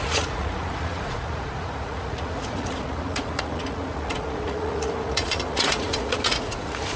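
Metal clicks and rattles of a wire-mesh live animal trap being handled and its door opened by hand, with a few sharp knocks a little after five and six seconds in, over a steady low rumble.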